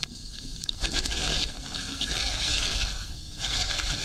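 Underwater noise heard through a camera housing: a steady hiss with a few clicks near the start.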